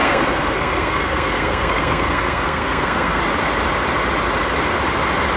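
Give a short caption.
DD51 diesel-hydraulic locomotive standing with its diesel engines idling, a steady drone.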